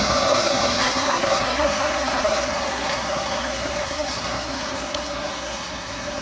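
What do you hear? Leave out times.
Garden-scale model freight train running past on its track.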